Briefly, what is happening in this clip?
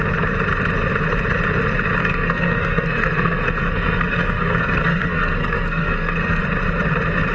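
360 sprint car's 360-cubic-inch V8 running steadily, heard from the cockpit.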